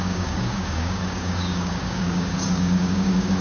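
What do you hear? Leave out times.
Small songbirds calling: scattered high, thin chirps.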